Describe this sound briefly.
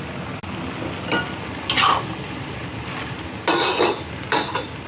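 Sauce in a wok simmering with a steady sizzle while a metal utensil scrapes and clinks against the pan as the braise of gaofu, tofu and mushrooms is stirred.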